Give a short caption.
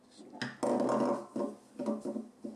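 A child's voice making drawn-out sounds without clear words, together with a few sharp clicks of plastic toy pieces being set into a toy playhouse.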